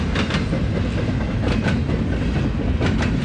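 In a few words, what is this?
freight train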